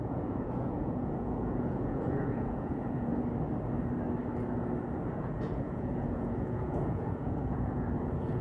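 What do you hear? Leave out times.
Subway station platform ambience.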